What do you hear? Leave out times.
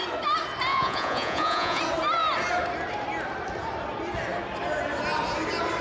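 Crowd chatter: many overlapping voices of spectators and coaches talking and calling out.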